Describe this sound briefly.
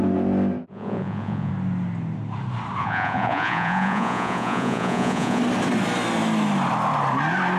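Rally cars driven hard through bends.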